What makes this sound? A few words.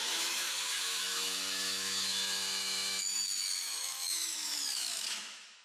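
table saw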